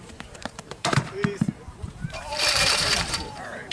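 Outdoor pole vault attempt with voices around it: a few sharp knocks, then a loud rushing burst of noise about two and a half seconds in as the vaulter drops onto the foam landing pit.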